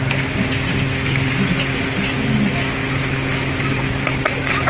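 Farmyard ambience: birds chirping and chickens clucking over a steady low hum. About four seconds in come two sharp knocks close together.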